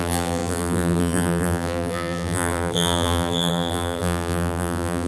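Table tennis balls ticking on table tops and bats in a sports hall: light, irregular clicks, with a short high squeak about two and a half seconds in.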